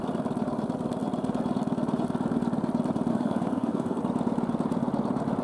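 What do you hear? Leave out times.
Miniature steam road vehicles running: a steady mechanical running sound.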